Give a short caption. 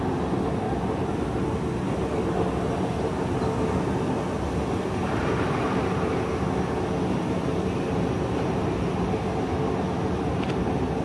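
Steady background din of a large railway-station waiting hall: a continuous low rumble with a steady hum.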